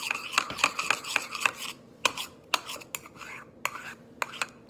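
Metal spoon stirring a thick soap mixture in a bowl, scraping and clinking against the bowl's sides in quick, irregular taps.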